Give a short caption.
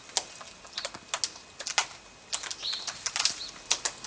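Yellow-tailed black cockatoos feeding in a tree: a steady run of sharp, irregular clicks and snaps as their beaks crack seed pods and twigs.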